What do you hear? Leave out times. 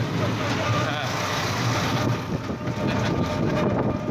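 A vehicle running along the road, heard from on board.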